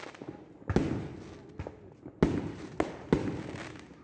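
Aerial firework shells bursting overhead: one loud bang about a second in, then three more close together a second and a half later, each trailing off in a rolling echo, with some smaller crackling between.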